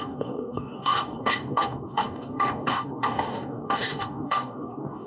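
A metal spoon knocking against steel bowls as grated potato is tipped out of one bowl into another: about a dozen sharp clinks, each with a short metallic ring.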